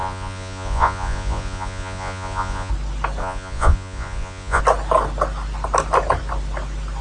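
Computer keyboard typing and mouse clicks: a few scattered clicks, then a quick run of key presses about four and a half seconds in, over a steady low hum.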